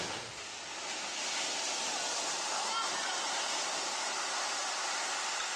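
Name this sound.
underwater explosion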